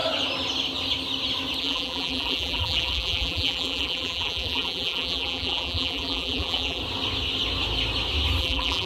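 A brooder full of five-day-old broiler breeder chicks peeping nonstop, a dense high-pitched chorus of many birds, with a faint steady hum underneath.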